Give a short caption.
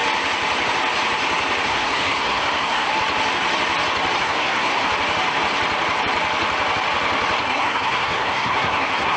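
Portable band sawmill running steadily, its small gasoline engine and band blade making a constant even drone with a high hiss as the head travels along the log.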